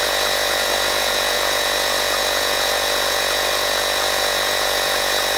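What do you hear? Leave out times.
Woscher 802D portable electric tyre inflator's compressor running steadily as it pumps up a car tyre, a steady hum with many overtones. The tyre is mid-fill, its pressure climbing through the mid-20s PSI toward a 32 PSI auto-shutoff.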